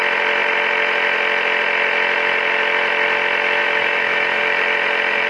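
EverStart portable 12-volt air compressor running steadily, pumping air into a one-gallon plastic water jug to pressurize it.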